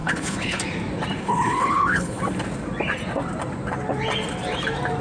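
Desi golden Misri hens clucking as they feed on grain from a clay dish, with scattered sharp pecking taps and one drawn-out rising call about a second in.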